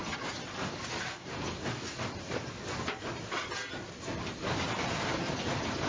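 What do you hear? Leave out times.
Steam locomotive heard from its cab while under way: a steady hiss of steam mixed with clattering and knocking from the engine and rails.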